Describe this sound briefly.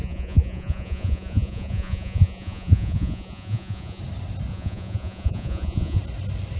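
Wind buffeting the microphone.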